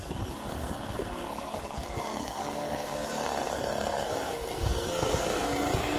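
Combustion engine of a radio-controlled model Piper Cub running in flight, a steady buzzing drone that grows louder as the plane flies in low and close, loudest near the end.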